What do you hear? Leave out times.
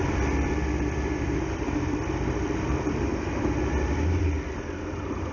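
Triumph Tiger Explorer XRx's three-cylinder engine running as the motorcycle rides through town.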